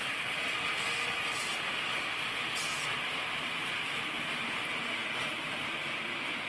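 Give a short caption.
Wacky Worm kiddie coaster train running along its steel track, a steady rolling rumble of wheels that gradually gets quieter.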